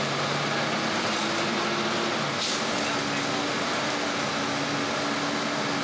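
City bus engine and drivetrain drone with road noise, heard from inside the bus as it drives along; a humming tone shifts up in pitch as it gathers speed and then holds steady. A brief hiss about two and a half seconds in.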